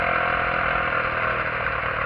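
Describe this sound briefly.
SYM XS125-K motorcycle's single-cylinder 125 cc four-stroke engine running while riding at low speed.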